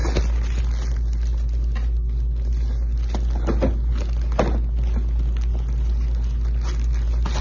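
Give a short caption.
An Optic football-card hanger pack being torn open.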